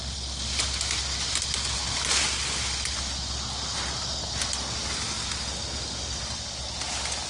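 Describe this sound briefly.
Leafy branches rustling, with twigs cracking and snapping in sharp irregular clicks, as a whitetail buck rubs his antlers in a hung branch to strip the velvet. A steady high insect drone sounds throughout.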